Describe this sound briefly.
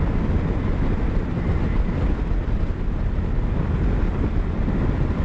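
Motorcycle riding at speed: wind rushing over the camera microphone and the engine running steadily beneath it, with a faint high whine that comes and goes.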